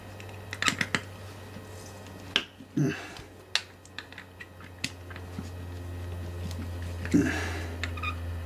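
Small screws being undone with a screwdriver from the plate of a sextant's hermetic housing: scattered light metal clicks and ticks, a few close together about half a second in and more spaced out after. A low steady hum runs underneath.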